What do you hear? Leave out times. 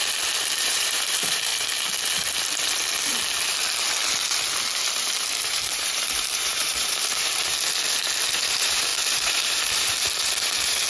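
Onions, tomato slices and grated carrots frying in olive oil in a frying pan, a steady sizzling hiss. Two short knocks cut through it.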